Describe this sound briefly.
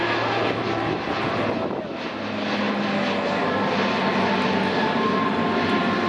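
C-130 four-engine turboprop transport flying past, its engines and propellers droning steadily, with several steady tones over a broad rushing noise.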